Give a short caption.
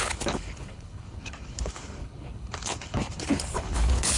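Garden-hose spray nozzle rinsing foam off a tire and wheel.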